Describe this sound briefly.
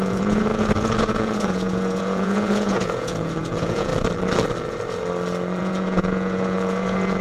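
Rally car engine heard from inside the cabin, driven hard on a gravel stage.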